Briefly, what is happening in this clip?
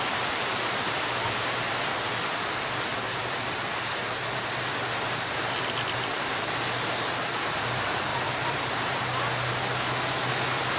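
Heavy rain pouring down in a steady, dense hiss.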